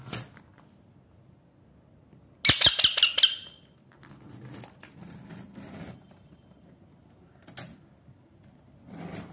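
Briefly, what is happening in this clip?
Indian ringneck parakeet pushing a small wire toy shopping cart across a tiled floor: the cart rolls and rattles with scattered clicks and a few short rising squeaks.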